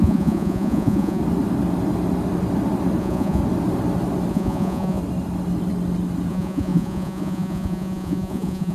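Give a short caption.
Interior of a CTA 2600-series rapid-transit railcar.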